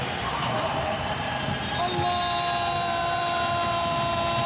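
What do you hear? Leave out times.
Stadium crowd cheering a goal.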